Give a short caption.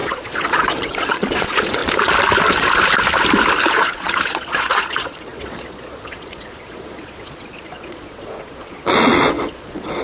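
Water sloshing and splashing around a canoe at the water's edge, in irregular bursts with a quieter stretch.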